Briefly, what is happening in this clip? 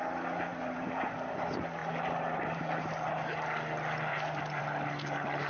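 Rolls-Royce V12 piston engine of a World War II fighter flying a display pass overhead. It runs steadily.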